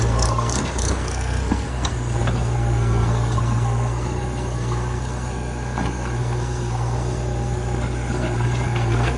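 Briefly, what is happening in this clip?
Diesel engine of a JCB 3DX backhoe loader running steadily, its low drone shifting in pitch a few times, with a Mahindra 475 DI tractor's diesel engine running alongside in the later part.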